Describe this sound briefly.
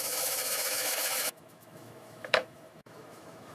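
Small concrete disc rubbed by hand on sandpaper.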